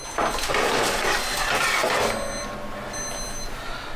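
A metal baking sheet is slid out of an electric oven, rattling and scraping over the oven rack, followed by a thermometer's timer alarm beeping in short high-pitched pulses about once a second, the signal that the chicken has reached its set temperature.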